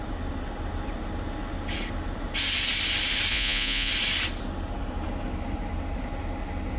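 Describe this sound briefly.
Compressed air blowing off from a train's air brake system: a brief puff.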